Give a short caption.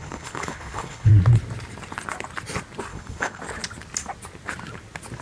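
Two-week-old French Bulldog puppies suckling at their mother.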